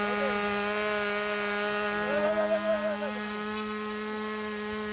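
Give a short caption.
Small model-airplane engine and propeller on a homemade RC plane running at one steady, unchanging speed before a hand launch, at a throttle setting the builder suspects was too low for takeoff.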